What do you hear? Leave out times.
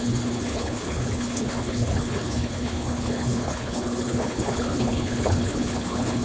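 Water in a small tub pond churning and splashing steadily as strong circulation keeps marimo moss balls tumbling. A steady low hum runs underneath.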